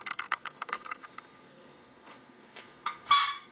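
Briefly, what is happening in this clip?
Dishes and metal kitchenware clinking and clattering.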